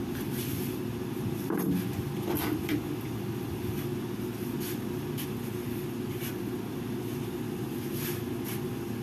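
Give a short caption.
Steady low hum of a window air conditioner running.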